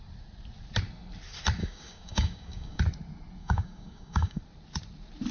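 A hatchet knocking a wooden stake into the ground: seven sharp, evenly spaced blows about two-thirds of a second apart.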